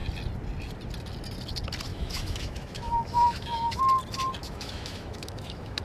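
Five short whistled notes at nearly one pitch, the fourth and fifth a little higher, about three seconds in, over a steady low rumble.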